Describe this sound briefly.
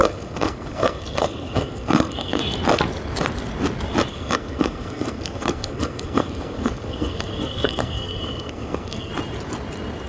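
Close-miked chewing of hard clay chunks: a steady run of sharp crunches and mouth clicks, with louder bites now and then.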